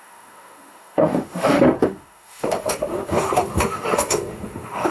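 A heavy metal bench vise being handled on a plywood workbench. After about a second of quiet come knocks and scraping against the wood, then a run of light metallic clicks and clinks.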